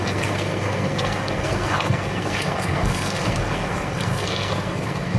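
Stir-fry sauce and squid cooking in a non-stick wok, stirred with a silicone spatula: a steady sizzle with soft scrapes and a few light taps, over a low steady hum.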